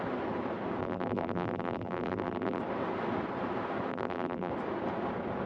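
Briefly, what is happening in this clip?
Airflow in hang glider flight buffeting the glider-mounted camera's microphone: a steady, loud rush of wind noise.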